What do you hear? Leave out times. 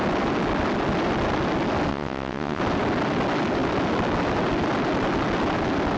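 Steady rush of wind on the microphone over the drone of a Honda ST1300 Pan European's V4 engine, cruising at an even speed.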